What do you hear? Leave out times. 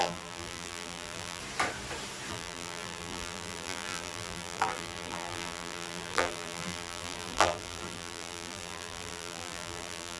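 Ground meat sizzling steadily in a frying pan as it is sautéed, stirred with a metal spoon.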